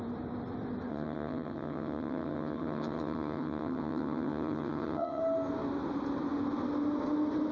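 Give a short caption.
EP08 electric locomotive and its passenger coaches moving along the platform track, the rumble of wheels on rail growing steadily louder.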